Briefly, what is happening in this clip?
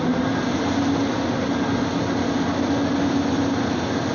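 Caterpillar 330 tracked excavator's diesel engine running steadily under load while it works its arm, a drone with a hum that wavers slightly in pitch.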